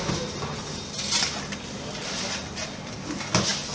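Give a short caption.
Metal spatula clanking and scraping on a black metal baking tray as a large grilled sandwich is slid onto it. There are two sharp metallic knocks.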